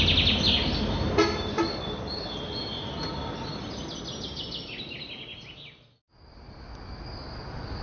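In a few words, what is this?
birds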